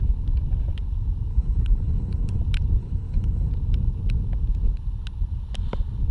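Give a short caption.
Steady low rumble of wind and boat noise on an action camera's microphone at sea, with scattered light sharp ticks.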